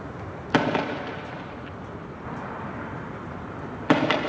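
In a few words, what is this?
explosion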